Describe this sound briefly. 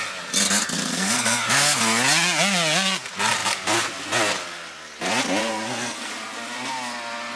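Motocross bike engine revving up and dropping back again and again, its pitch climbing as it accelerates and falling as the throttle comes off.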